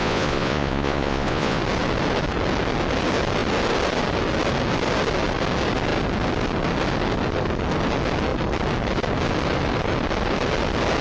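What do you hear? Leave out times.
Hurricane-force wind and driving rain blasting the microphone.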